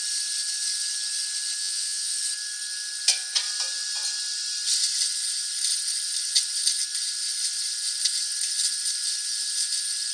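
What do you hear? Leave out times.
Hobart Handler 190 MIG welder arc hissing and crackling as an angle-iron lip is welded onto a steel smoker firebox.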